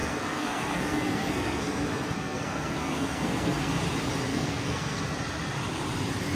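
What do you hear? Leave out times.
Diesel train passing.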